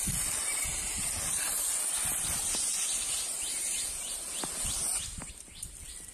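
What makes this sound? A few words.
sprayer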